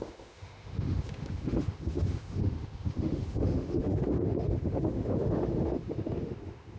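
Close, irregular rustling and low bumps on the microphone as grass blades brush against it, heaviest through the middle and second half.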